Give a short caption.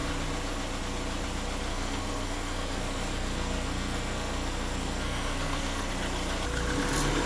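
Honda B18B1 four-cylinder engine idling steadily with the A/C switched on, heard from beside the open engine bay, with a faint steady whine over the running.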